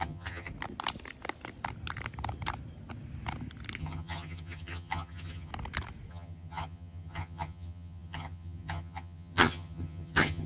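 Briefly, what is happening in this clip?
Sharp body slaps, hand claps and heel stomps of an unarmed exhibition drill team, many quick hits in an uneven rhythm.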